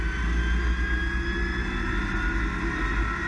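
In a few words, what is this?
car engine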